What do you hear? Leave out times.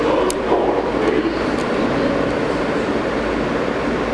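New York City subway train standing at the platform with its doors open, its equipment giving a steady hum and rumble, with a few faint clicks.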